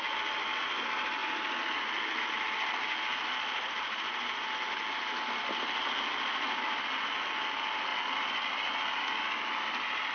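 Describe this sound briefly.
Model train locomotive running along the track, its small electric motor and gears whining steadily.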